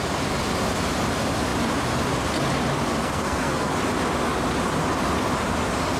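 EP2K DC electric locomotive hauling a passenger train, approaching slowly: a steady, even noise of the train blended with city traffic hum.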